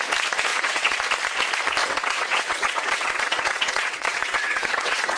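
Audience applauding: many hands clapping at once at a steady level.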